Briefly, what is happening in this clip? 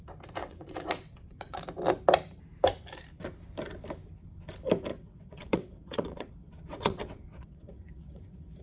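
Metal clinks and knocks of machined aluminum parts, small bolts and washers being handled and fitted together on a workbench: many light taps and clicks early on, a quiet stretch.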